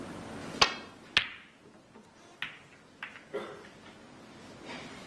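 Snooker balls clicking during a shot: the cue striking the cue ball and the cue ball hitting the reds give two sharp clicks about half a second in, then several fainter clicks follow as the balls knock together and come off the cushions.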